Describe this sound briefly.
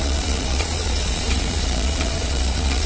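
Gas torch flame hissing steadily, with a few faint ticks and crackles now and then.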